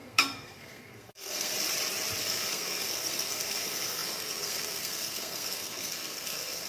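Unniyappam batter frying in hot coconut oil in an unniyappam pan: a steady sizzle that starts suddenly about one and a half seconds in. Before it, a single clink of a spoon against the glass mixing bowl.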